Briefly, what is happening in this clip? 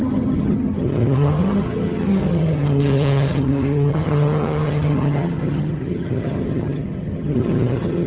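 A stock car's engine heard from on board, revving up and falling back over and over as the driver accelerates and lifts.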